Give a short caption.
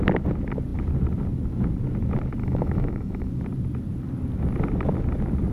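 A car driving slowly on slushy, snow-covered streets, heard from inside the cabin.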